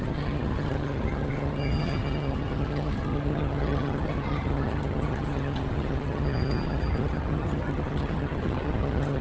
berlin main station, hall - berlin, main station, hall
soundmap d: social ambiences/ listen to the people - in & outdoor nearfield recordings
Berlin, Germany, 25 May 2009, 10:28